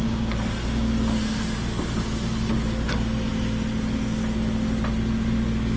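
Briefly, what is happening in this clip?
Link-Belt 145X3E hydraulic excavator's diesel engine running steadily as it digs.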